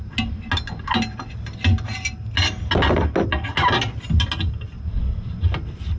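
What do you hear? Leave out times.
Irregular metallic clicks, taps and knocks of an aftermarket rear sway bar and its metal bushing clamps being worked into position by hand under the car, over a low steady hum.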